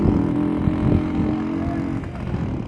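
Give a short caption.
Motor vehicle sound on a road.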